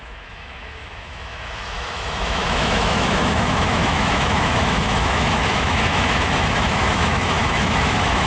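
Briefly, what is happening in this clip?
Tokaido Shinkansen train passing through the station at speed.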